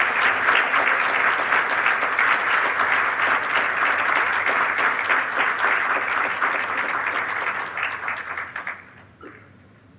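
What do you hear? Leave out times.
Audience applauding at the close of a talk.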